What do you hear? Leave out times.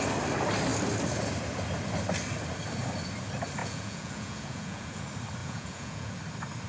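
Freight train of oil tank wagons passing close by, wheels clattering on the rails with a brief squeal.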